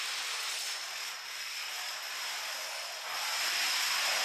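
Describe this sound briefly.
Long lines of plastic dominoes toppling one after another in a dense, continuous clatter.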